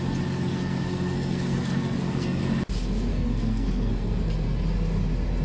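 A steady machine hum with a hiss over it, cutting sharply about two and a half seconds in to a different, deeper and steadier hum.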